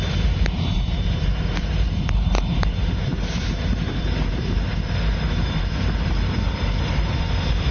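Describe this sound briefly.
Norfolk Southern diesel-electric freight locomotives, led by unit 6971, rolling past close by as the train pulls out, their engines giving a loud, steady low rumble.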